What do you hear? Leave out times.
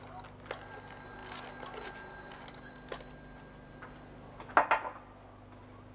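A wooden pepper mill grinding in short crackly bursts.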